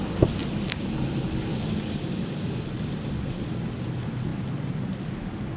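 Steady low outdoor background rumble, like distant traffic. A couple of light clicks from the diploma folder being handled come about half a second and half a second in.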